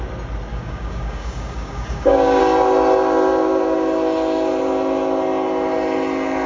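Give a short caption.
Norfolk Southern freight locomotive's air horn blowing for a grade crossing.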